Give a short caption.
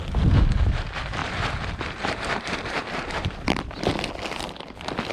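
A plastic bag of bird seed crinkling and rustling as it is handled.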